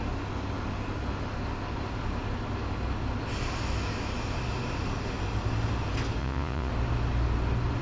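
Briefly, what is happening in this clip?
Diesel railcar idling while stopped at a station, heard from inside the cab as a steady low rumble.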